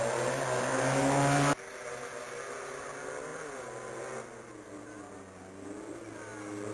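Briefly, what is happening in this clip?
Rally cars passing one after another at speed, their engines revving high and dropping at each gear change, getting louder as each car comes close. The sound changes abruptly from one car to the next.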